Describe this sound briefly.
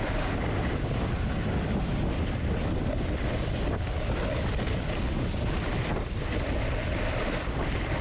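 Wind buffeting the microphone over the steady hiss and scrape of a snowboard sliding and carving across packed, groomed snow during a run.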